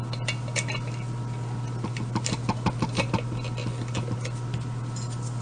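Small metal clicks and rattles as a euro lock cylinder is set into a lock-picking vise and the vise is tightened, the clicks thickest a little before the middle. A steady low hum runs underneath.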